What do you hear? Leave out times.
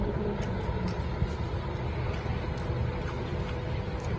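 Outdoor street background: a low, fluctuating rumble of wind on the microphone mixed with traffic noise.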